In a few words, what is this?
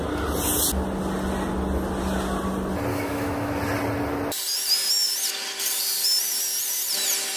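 cordless drill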